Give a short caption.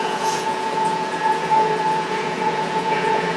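Audio of the TV episode being watched, played low: a steady, held drone of a few sustained tones over faint background noise.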